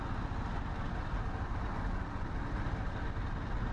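Road noise from a scooter ride on a handlebar camera's microphone: wind buffeting and city traffic, a loud, steady low rumble with no clear pitch.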